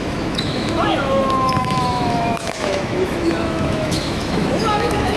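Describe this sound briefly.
Sounds of a football match on a hard court: sharp thuds of the ball being kicked and players' feet on the surface.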